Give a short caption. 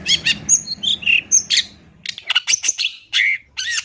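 Long-tailed shrike singing.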